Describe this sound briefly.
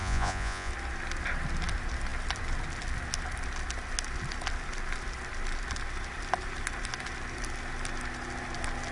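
Underwater ambience: a dense, steady crackle of small clicks.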